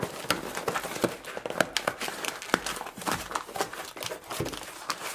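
Taped cardboard box being pulled open by hand, the flaps scraping and the brown packing paper inside crinkling and rustling, with many short sharp crackles.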